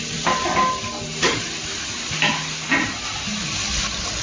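Chopped onion sizzling steadily as it fries in hot oil in a kadhai, just added to a panch phoron tempering. A spatula stirs through it, with a few sharp knocks and scrapes.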